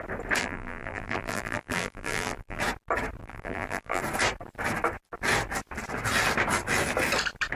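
A sheet of paper being torn down to a smaller size, crinkling and rustling in short, irregular bursts.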